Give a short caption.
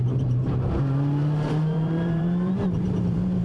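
Ford Fiesta R5 rally car's turbocharged four-cylinder engine heard from inside the cabin, driven hard at stage pace. The engine note eases down.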